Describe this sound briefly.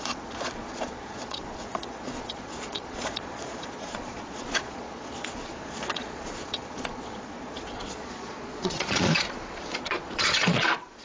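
Antique sewing machine's wooden case and fittings being handled. A quiet stretch of faint ticks.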